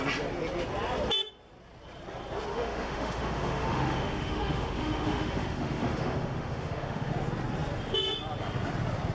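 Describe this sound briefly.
Busy street-market din of many voices and traffic.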